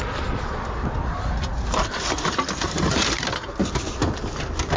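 Pickup truck driving with a load of goods: a steady low road-and-engine rumble with frequent clicks and knocks of the load rattling.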